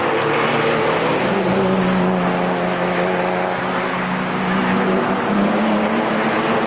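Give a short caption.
Several sports-car engines running at speed as a group of cars drives past on a race track, their engine notes overlapping.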